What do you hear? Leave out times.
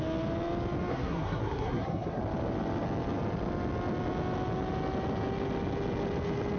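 Sport motorcycle engine at high revs heard from onboard, with wind rushing over the camera.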